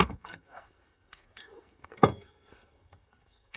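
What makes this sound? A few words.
metal parts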